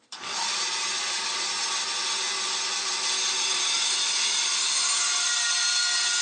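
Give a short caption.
A few short knocks of timber being handled.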